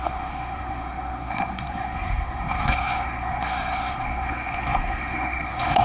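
Le Thiers steak knife cutting through a seared steak on a wooden board: short rasping strokes of the blade through crust and meat, with scattered clicks of knife and fork against the board, the loudest a sharp click about five and a half seconds in.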